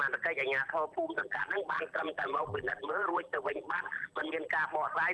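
Continuous speech in Khmer, a broadcast news voice talking without pause; no other sound stands out.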